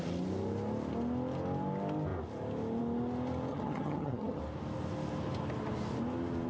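BMW X3 M40i's B58 twin-turbo straight-six accelerating hard, heard from inside the cabin. The engine note climbs steadily in pitch and drops sharply about two and four seconds in as the gearbox changes up, then climbs again.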